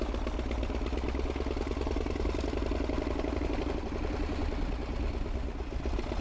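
The Flying Millyard's 5000cc V-twin, built from Pratt & Whitney Wasp radial aero-engine cylinders, running at very low revs under way: a steady, even beat of slow firing pulses. It sounds like it's ticking over, basically at idle.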